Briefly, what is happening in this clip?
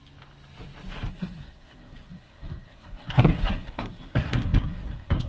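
Bumping, rubbing and scraping as a person lowers himself into a kayak lying on grass, his body and clothing knocking and sliding against the hull. It comes in uneven clumps.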